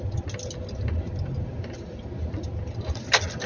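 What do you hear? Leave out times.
Vehicle engine running with a steady low rumble, heard from inside the cab.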